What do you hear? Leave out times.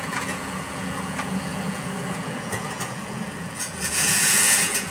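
Diesel engines of a hydraulic excavator and a Bharat Benz tipper truck running steadily, with scattered knocks and clatter of broken rock being dropped into the truck's steel body.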